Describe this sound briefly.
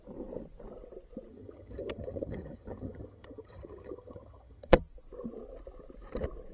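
Water gurgling and sloshing around a camera held underwater.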